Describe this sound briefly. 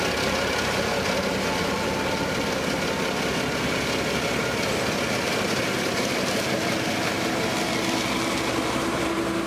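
LMS 'Jinty' 0-6-0 steam tank engine 47327 hauling a train of coaches past. The sound grows louder as it approaches.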